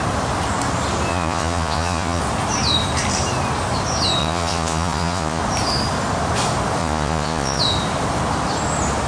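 A bird calling in short, quick down-slurred whistles, about five notes spaced a second or two apart, over a steady low outdoor rumble.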